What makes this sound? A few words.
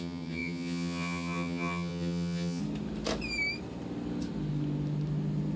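car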